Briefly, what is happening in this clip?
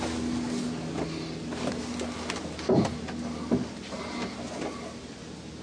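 Handling noise of a scoped hunting rifle: scattered small clicks and knocks.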